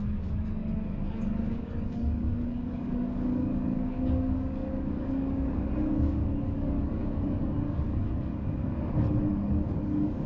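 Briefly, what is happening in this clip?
Siemens Combino tram running along its rails.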